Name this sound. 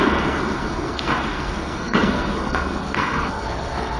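tennis serve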